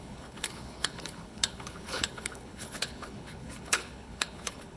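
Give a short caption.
Hand-squeezed dispensing gun clicking as its trigger is worked, driving Equi-Pak pour-in pad material from a two-part cartridge through a mixing tip into a horse's hoof.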